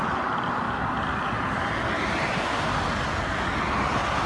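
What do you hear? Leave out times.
Road traffic: vehicles passing one after another, each swelling and fading over a steady low rumble.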